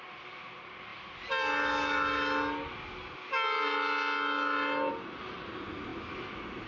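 Coal train's locomotive horn sounding two long blasts of several notes at once, about a second and a half each with a short gap between, as the train approaches a grade crossing. The train's steady rumble runs underneath and carries on after the horn stops.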